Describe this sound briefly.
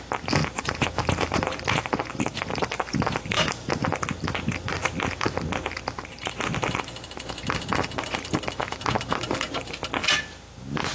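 Bialetti Mini Express moka pot on an electric coil burner, crackling and popping irregularly as it brews.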